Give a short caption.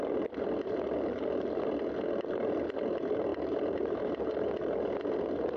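Steady wind and tyre rolling noise picked up by a bicycle-mounted camera while riding on a paved trail.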